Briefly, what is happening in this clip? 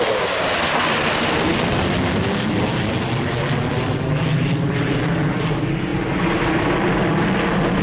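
F-15 Eagle fighter jet's twin turbofan engines, loud and continuous as the jet manoeuvres overhead.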